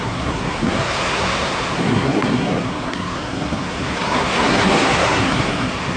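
Wind buffeting the microphone over the wash of small waves on a sandy shore; the hiss swells about four and a half seconds in.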